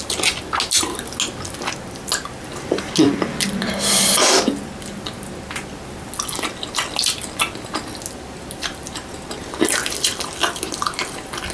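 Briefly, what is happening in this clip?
Close-miked eating of tilapia in coconut milk by hand: chewing and lip smacks with many small clicks.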